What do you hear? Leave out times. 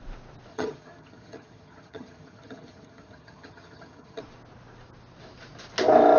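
Benchtop drill press motor running with a steady hum.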